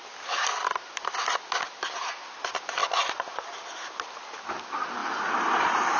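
Scattered light clicks and rustles, then, about four and a half seconds in, a steady mechanical noise builds up and holds as a motorised sectional door of a fire engine bay starts to roll up.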